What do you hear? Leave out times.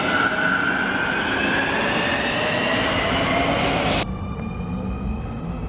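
Nuremberg U-Bahn train's electric traction drive whining in several tones that rise together in pitch as the train accelerates, over the rumble of wheels on rail.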